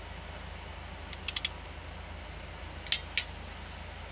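Sharp metallic clicks from a long socket wrench working on a Mitsubishi 4D56 diesel's cylinder head: three quick clicks, then two more about a second and a half later, over a steady low hum.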